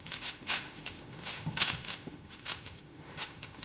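A 4x4 speedcube being turned fast during a timed solve: quick, irregular light clicks and clacks of the layers, several a second.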